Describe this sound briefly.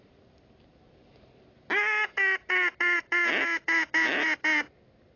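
Duck call blown in a hen-mallard quacking sequence, loud and close.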